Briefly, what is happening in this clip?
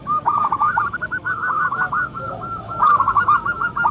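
Zebra dove (perkutut) cooing: phrase after phrase of rapid, stuttering notes, repeated almost without break.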